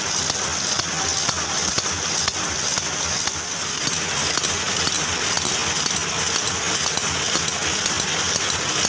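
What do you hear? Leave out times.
Belt-driven screw-making machine running steadily with a fast, regular mechanical clatter, small steel screws rattling into a metal pan.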